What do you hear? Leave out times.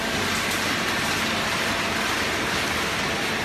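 Fully automatic horizontal hydraulic baling press running: a steady, loud machine din from its power pack and feed conveyor.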